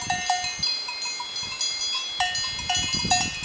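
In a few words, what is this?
cowbell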